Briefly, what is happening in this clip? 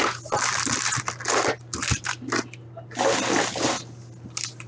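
Foil wrappers of hockey card packs crinkling and tearing as packs are ripped open and handled, in irregular bursts, with a few sharp taps. A low steady hum runs underneath.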